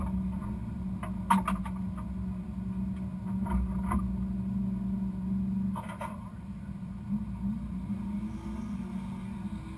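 Drag race car's engine idling steadily, heard from inside the cabin, with a few sharp clicks and knocks. About seven and a half seconds in, a faint rising tone joins the idle.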